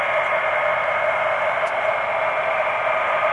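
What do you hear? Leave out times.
Boeing 707's four jet engines running with a loud, steady rush of jet noise and a high whine on top, holding at power without climbing in pitch.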